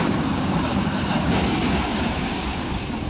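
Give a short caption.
Sea surf breaking and washing over a pebble beach.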